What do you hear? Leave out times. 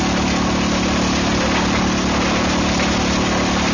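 Grizzly vibrating feeder running loaded with broken stone: a loud, steady machine drone with a constant hum under a dense rushing noise.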